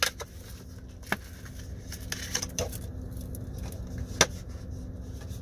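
Chocolate bar packaging being opened by hand, cardboard box then foil wrapper: scattered rustles and small sharp clicks, the sharpest about four seconds in, over a low steady hum.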